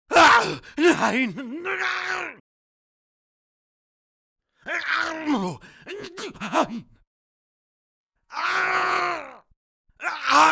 Sound effects > Human sounds and actions
Leidende Schreie Normal
A few screams from me for our torture scene in an Horrormaze.
fear, horror, pain, painfull, scream, screaming